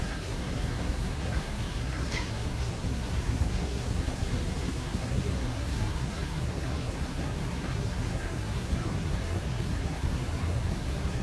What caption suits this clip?
Soundscapes > Nature
Atmos Australian Bush Single bird call Zoom H1n